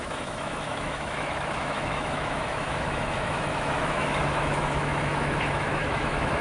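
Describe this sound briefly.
Volvo FH4 500 tractor unit's 13-litre six-cylinder diesel idling with a steady low hum, growing gradually louder.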